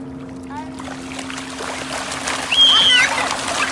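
Fish thrashing and splashing in shallow water at the shoreline, the splashing building from about a second in, over a steady low hum. A loud high-pitched cry rises over it near three seconds in.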